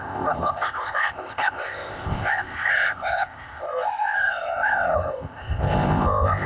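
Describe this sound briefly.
Two riders on a slingshot ride laughing and crying out.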